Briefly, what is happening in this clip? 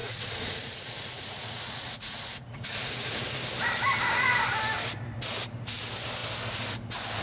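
Gravity-feed compressed-air paint spray gun hissing steadily as it sprays.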